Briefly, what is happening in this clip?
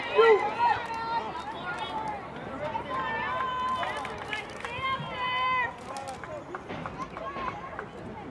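Several high-pitched voices of spectators and players shouting and calling out during a soccer attack on goal.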